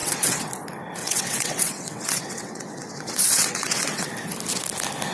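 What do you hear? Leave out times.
Dry conifer needles and dead leaves rustling and crackling close to the microphone.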